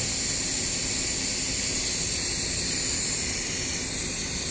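Steady, even hiss of rushing air around an automatic LCD panel bonding machine, mostly high-pitched, with no change in level.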